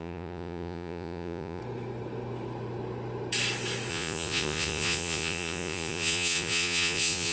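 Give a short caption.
Airbrush spraying metallic paint onto a black-primed spoon: a hiss of air and paint in several bursts as the trigger is worked.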